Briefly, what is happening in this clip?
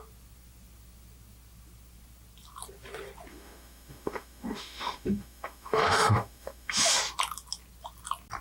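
Close-miked biting and chewing of a Domino's New York-style pepperoni pizza slice, the crust crunching.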